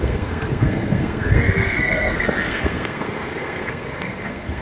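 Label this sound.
horse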